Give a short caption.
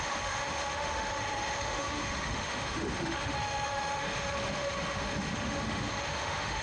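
Boeing 747 Dreamlifter's turbofan engines at low taxi power: a steady whine with several held tones over a low rumble. Wind buffets the microphone.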